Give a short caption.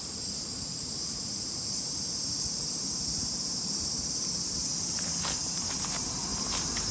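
Steady, high-pitched chorus of summer insects, an even dense drone that does not let up.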